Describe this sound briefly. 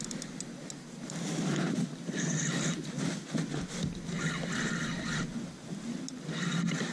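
Wind on the microphone and water lapping against a fishing kayak's hull, with a spinning reel being cranked to wind in the line and a few small clicks.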